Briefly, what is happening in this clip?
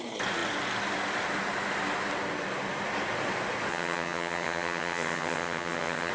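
Lamborghini engines.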